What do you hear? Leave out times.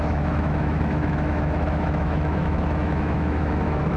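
Sherp ATV's diesel engine running steadily as the vehicle drives through mud, heard loud from inside the cab.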